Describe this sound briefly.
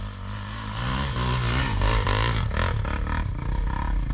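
Sport ATV engine revving hard under load as the quad climbs a steep dirt slope.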